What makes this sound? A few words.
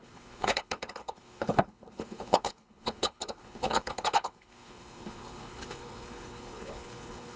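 bandsaw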